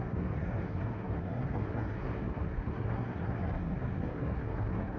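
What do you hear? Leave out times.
Loud, steady wind noise buffeting the microphone, mixed with the rush of water, as a slalom windsurfer planes at speed. It goes on without a break.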